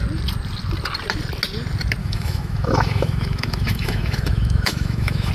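Three sharp clicks, two close together about a second in and one near the end, over a faint steady low hum.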